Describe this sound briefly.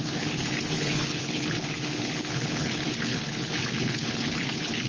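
Whole round scad (galunggong) frying in hot oil in a pan: a steady, dense sizzle and crackle of spitting oil.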